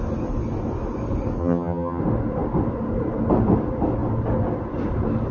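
Interior running sound of an Osaka Metro 23 series subway train, fitted with a Hitachi IGBT inverter drive, at steady speed in the tunnel. The wheels rumble on the rail under a level motor hum, with a louder clack about three and a half seconds in.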